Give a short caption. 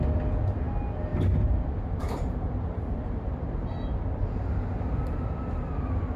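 Inside a Toei 5500 series subway car.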